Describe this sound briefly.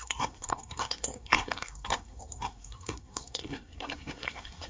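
Close-miked chewing of raw beef.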